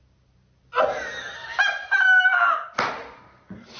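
A person's high, wavering shout or squeal lasting about a second and a half, followed about three seconds in by a single sharp knock.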